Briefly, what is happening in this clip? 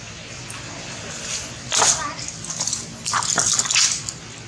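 Scattered sharp crackles and clicks of a thin plastic water bottle being handled and bitten by a young macaque.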